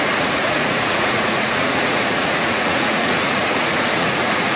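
Fast mountain river rushing and splashing over boulders, a steady loud roar of white water, the river running high in the rainy season.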